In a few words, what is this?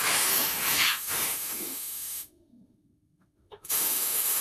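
air tool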